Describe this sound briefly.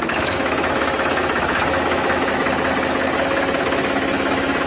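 Powertrac Euro 50 tractor's three-cylinder diesel engine running steadily at idle.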